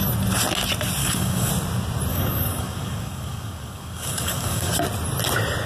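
Trading cards being handled and slid through the fingers: faint rustling with a few soft clicks about half a second in and again near the end, over a low room hum.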